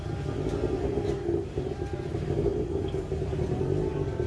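A motor vehicle's engine running close by, a steady low drone with no clear change, over the bustle of a street market.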